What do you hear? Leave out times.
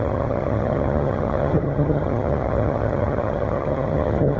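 125cc KTM RC single-cylinder engine idling steadily while the bike stands still.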